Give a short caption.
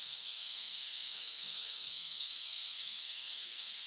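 Rattlesnake rattling its tail without pause, a steady high-pitched buzz.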